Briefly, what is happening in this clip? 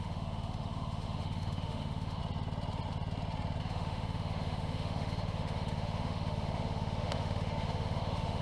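BCS 740 two-wheel tractor's engine running steadily in first gear, its power takeoff driving the vibrating digging pan of a Power Potato Digger through a potato row.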